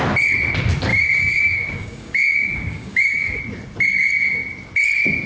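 A whistle blown in six short, sharp blasts, each a high steady tone, about a second apart.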